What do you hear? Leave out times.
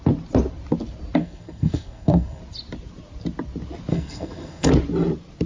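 Sharp metal clicks and knocks from the steel parts of a ratchet tie-down buckle being handled and its pin worked with pliers.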